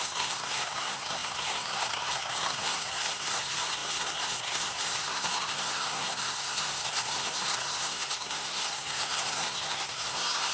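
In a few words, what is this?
stump grinder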